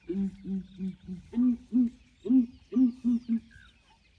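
Southern ground hornbills calling with deep, owl-like hoots: a run of four evenly spaced hoots, then a run of about six at a slightly higher pitch.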